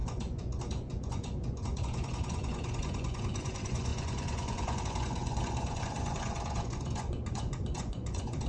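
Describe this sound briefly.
Small battery-powered robotic toy fish swimming in a plastic basin of water, their tiny motors buzzing with rapid ticking from the tail mechanisms.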